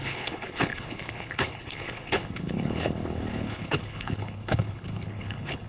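Short-handled hoe chopping into forest soil and leaf litter to dig a planting hole: a series of sharp strikes, roughly one a second.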